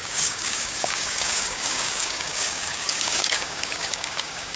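Water sloshing and trickling, with scattered light clicks.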